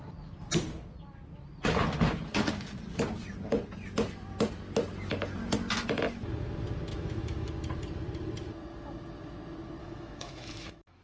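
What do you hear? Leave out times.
Hand hammer striking red-hot rebar on a steel post anvil.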